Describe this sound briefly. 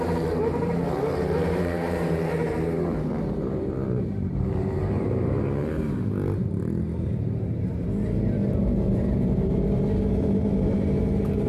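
Sport motorcycle engines revving up and down repeatedly during stunt riding.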